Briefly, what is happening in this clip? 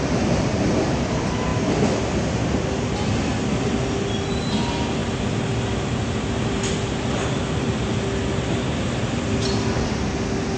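KNS C751B MRT train standing at the platform with its doors open, giving a steady hum with one constant tone over a low drone.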